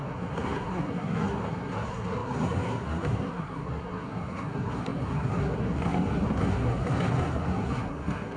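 Hong Kong double-decker electric tram running along its track, heard from inside the upper deck: steady running noise from wheels on rails and the car body, with a few faint clicks and knocks scattered through it.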